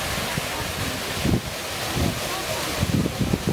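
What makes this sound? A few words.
wind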